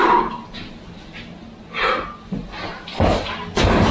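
A man breathing hard between dumbbell curls, with a few soft breaths. About three seconds in comes a sharp thud as the rubber hex dumbbells are set down on the wooden floor, followed by a loud, rough exhale.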